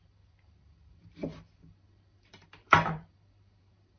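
Two knocks of a kitchen knife cutting chicken of the woods mushroom into pieces, about a second and a half apart, the second louder and preceded by a few faint clicks.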